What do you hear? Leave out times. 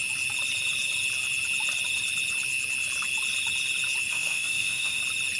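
Night insect chorus: crickets trilling in steady, unbroken high tones, with another insect's call pulsing in short repeated bursts above them. A faint trickle of water runs underneath.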